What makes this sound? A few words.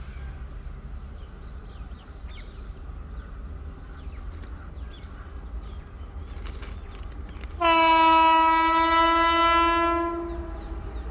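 freight train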